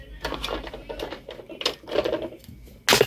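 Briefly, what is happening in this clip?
Plastic toy tractor and trailer clicking and knocking as they are moved about on a carpet.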